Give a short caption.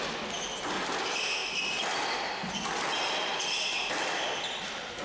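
Squash rally: court shoes squeaking again and again on the hardwood floor as the players change direction, with the ball being struck and hitting the walls.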